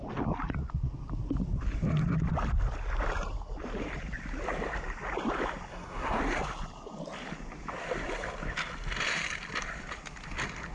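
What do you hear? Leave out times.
Seawater sloshing, gurgling and splashing against a camera held at the water's surface.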